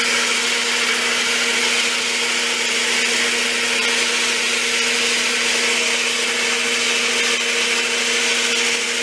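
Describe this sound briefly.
Metal lathe running steadily with its motor hum while a strip of sandpaper held around a spinning wooden dowel hisses against it, sanding the dowel down to size.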